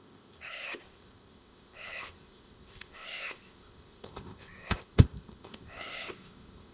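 An unseen animal's high, whining, meow-like call, repeated about every second and a quarter, each call a short note that rises and falls. The uploader takes it for a porcupine. Two sharp clicks come about halfway through.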